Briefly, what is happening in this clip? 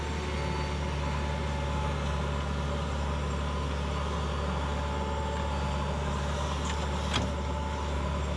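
Diesel engines of a JCB backhoe loader and a tractor running steadily as the backhoe digs and dumps soil, with a few sharp clanks.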